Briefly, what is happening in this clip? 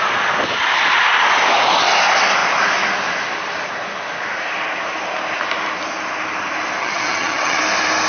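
Cars passing on a highway bridge, the tyre and engine noise swelling and fading as each goes by.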